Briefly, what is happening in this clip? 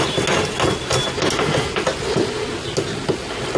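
Screwdriver turning small screws into a motorcycle fuel petcock's body: faint, irregular clicks and ticks of metal on metal.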